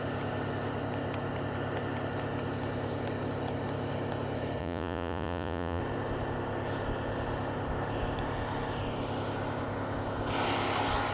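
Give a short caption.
An engine runs steadily at a constant speed.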